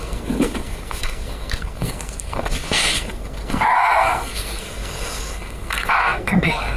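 Close-miked eating of spicy ramen noodles: slurping and chewing, with scattered short clicks. A loud breathy burst comes about three and a half seconds in.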